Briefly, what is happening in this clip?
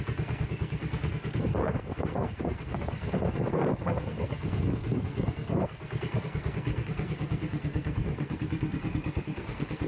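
Kawasaki GPX250R-II's parallel-twin engine idling steadily.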